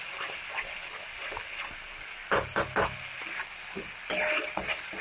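Flat spatula stirring a thick spice paste in a metal kadai, with faint sizzling. About two and a half seconds in the spatula knocks against the pan three times in quick succession.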